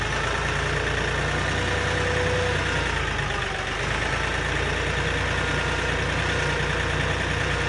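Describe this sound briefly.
Kioti tractor's diesel engine running steadily, driving the loader hydraulics as the quick-attach plate is worked into a grapple. A whine rides over the engine and shifts in pitch now and then.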